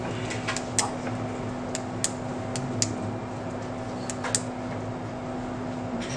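Marker pen writing on paper: a series of short, scratchy strokes, some sharper than others, over a steady low hum.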